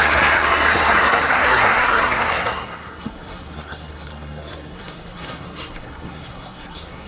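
Audience applauding for about three seconds, then dying away to a few scattered claps, over a steady low hum.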